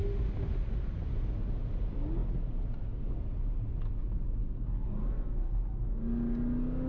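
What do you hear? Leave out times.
C7 Corvette Grand Sport's 6.2 L LT1 V8 at full throttle on track, rising in pitch through the gears again and again, with breaks in between where it comes off throttle. Heavy wind and road rumble sit under it throughout.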